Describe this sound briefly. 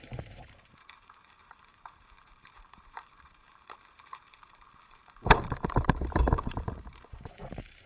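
Underwater sound through a camera housing: low gurgling and scattered clicks of water.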